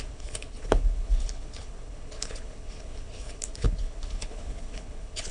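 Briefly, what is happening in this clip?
Trading cards being handled and sorted by hand: scattered soft flicks, slides and clicks of card stock.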